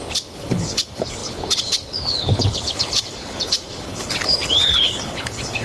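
Several wild birds chirping and calling: a quick series of short high chirps, a falling whistled note about two seconds in, and an arched whistle near the end.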